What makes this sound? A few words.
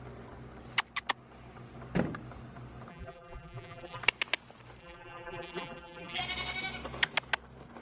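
goat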